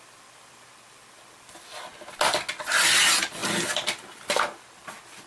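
A Fiskars sliding paper trimmer cutting a sheet of patterned paper. A sharp click comes nearly two and a half seconds in, then about a second of the blade carriage rasping along its rail through the sheet, followed by a couple of smaller knocks as the paper is handled.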